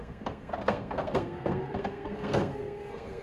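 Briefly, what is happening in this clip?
Metal livestock trailer clattering and banging as young calves are unloaded through a gate, with many sharp knocks over a steady hum.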